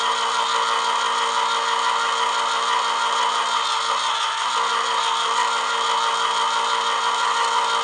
Sound effects > Objects / House appliances
Electric Can Opener 01
Here I placed a Zoom H4N multitrack recorder next to an electric can opener on top of my kitchen counter. I then plugged the household appliance into the wall and opened a can of peas. What you hear in this upload are the resulting sounds.
crunching, turning